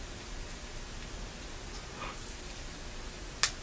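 Electrical tape being wrapped by hand around a small battery charge board: quiet handling over a steady low hiss, with one sharp click about three and a half seconds in.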